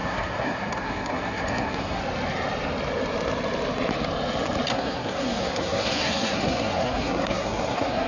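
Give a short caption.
Wind on the microphone with a distant engine humming steadily.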